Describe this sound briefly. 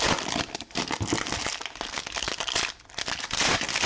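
Foil trading-card packs and their packaging crinkling and rustling as they are handled, on and off, with a few knocks.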